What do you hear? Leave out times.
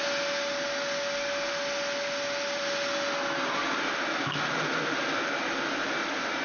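RevAir reverse-air hair dryer's suction motor spinning up with a rising whine and running loudly and steadily as it pulls a section of hair into its wand.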